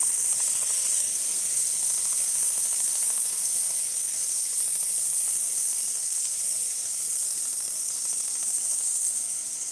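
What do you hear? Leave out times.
CNC leather sewing machine stitching continuously at speed: a fast, even needle clatter under a steady high hiss.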